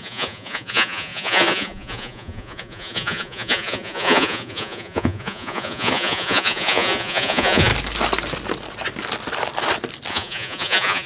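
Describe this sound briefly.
Trading-card pack wrappers being torn open and crinkled by hand.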